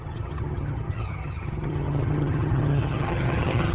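A motorcycle engine passing close on a street, getting louder over the last two seconds, over steady street background noise.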